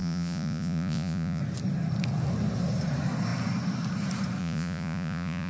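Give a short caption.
Steady low rumble of a car, heard from inside it, with a few faint clicks.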